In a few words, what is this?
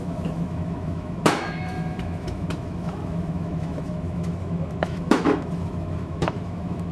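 kitchen utensils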